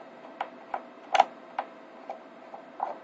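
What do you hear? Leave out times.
Irregular light clicks and taps of hard plastic being handled, some in quick clusters, as the Intel NUC mini PC is turned over and readied for opening. A faint steady hum runs underneath.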